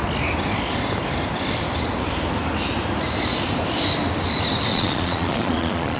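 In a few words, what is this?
bird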